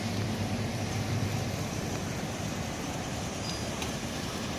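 Steady street traffic noise from cars and buses, with a low engine hum that fades out in the first second and a half or so.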